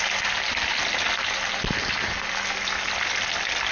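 Rohu fish pieces deep-frying in hot oil in a kadhai: a steady sizzle with fine crackling spatters, and one sharp tap a little under two seconds in.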